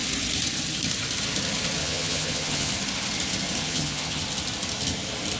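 N-scale model freight train rolling along the track: a steady rushing hiss of wheels and motor, with a few faint clicks.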